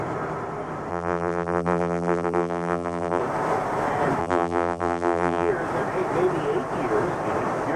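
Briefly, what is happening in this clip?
Steady engine and road noise inside a semi-truck cab on a wet highway, with an indistinct voice from the cab radio underneath.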